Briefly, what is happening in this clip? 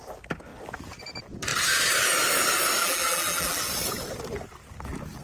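StrikeMaster power ice auger drilling into lake ice.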